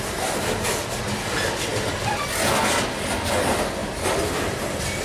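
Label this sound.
freight train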